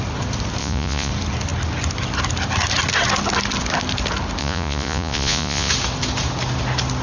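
Light pattering footsteps and crackling over pavement and dry leaves, with a louder cluster of scraping clicks about three seconds in.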